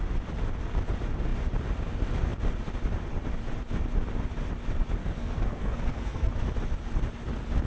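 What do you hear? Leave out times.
Motorcycle engine at motorway speed under a heavy rush of wind.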